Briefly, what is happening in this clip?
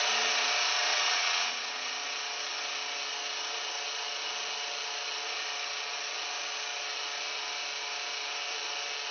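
Milling machine spindle running steadily with a whine, while a 1/16-inch end mill takes light cleanup cuts along the walls of a cast pocket.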